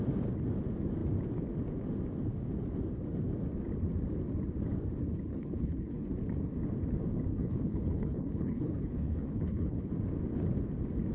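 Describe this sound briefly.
Steady low rumble of wind buffeting an action camera's microphone, mixed with the sound of bicycle tyres rolling over a gravel track.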